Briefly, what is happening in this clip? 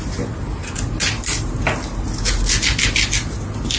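A knife cutting through a crisp Korean pear on a wooden cutting board: a faint scatter of short slicing and tapping sounds.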